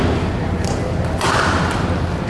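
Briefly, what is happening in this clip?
A badminton rally.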